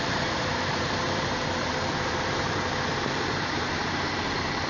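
Hyundai HD320 tanker truck's diesel engine running steadily, heard from inside the cab, with one light click about three seconds in.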